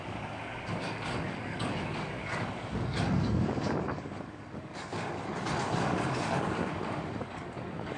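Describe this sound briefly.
Road traffic with a heavy diesel truck and passing cars: a steady rush of engine and tyre noise.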